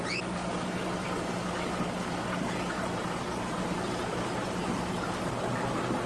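Steady rush of aquarium filtration pumps moving water, under a low electrical hum. One short, rising bird chirp about half a second in.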